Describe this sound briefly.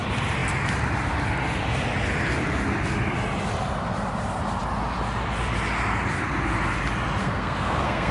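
Street traffic: several cars passing one after another.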